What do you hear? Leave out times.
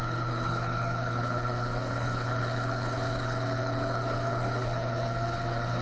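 Onboard sound of a Yamaha YZF-R3's parallel-twin engine running hard down a straight, its pitch held fairly steady with slow small rises and dips, under a constant low rush of wind on the microphone.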